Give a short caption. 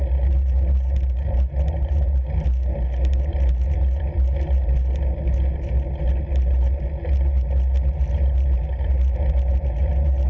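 Fat bike ridden over packed snow on a frozen lake: a loud, steady low rumble of the wide tyres rolling, with faint crackling ticks throughout.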